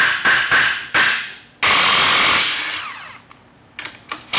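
A hammer strikes metal four times in quick succession with a metallic ring, knocking at a seized transmission bolt to break it loose. Then an impact gun runs in a burst of about a second and a half that winds down with a falling whine, and gives another short burst near the end.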